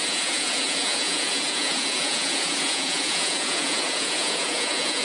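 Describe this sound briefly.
Steady loud hum and hiss of a running CPP cast film extrusion line: its extruder drive motors and their cooling fans, with faint steady whining tones through the noise.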